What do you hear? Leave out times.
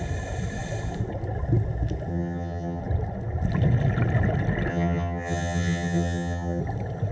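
Scuba diver breathing through a regulator underwater.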